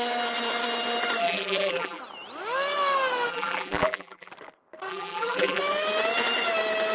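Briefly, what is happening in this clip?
Propeller whine from a 300-class 1600 kV brushless motor.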